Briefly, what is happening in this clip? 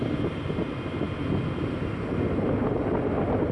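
Loud, steady rush of wind and sea noise on a ship's deck, buffeting the microphone with a low rumble underneath.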